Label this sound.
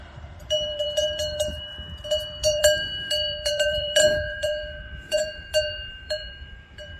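cowbell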